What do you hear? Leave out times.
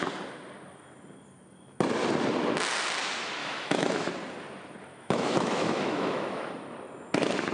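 Consumer firework cake (Hot Fireworks 'High Flyer') firing shot after shot.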